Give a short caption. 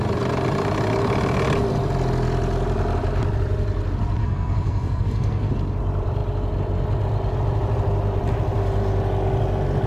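Hangkai 15 hp outboard motor running under way, driving an inflatable boat across open water.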